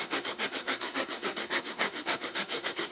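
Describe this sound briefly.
Breath of fire, the Kundalini yoga fire breathing.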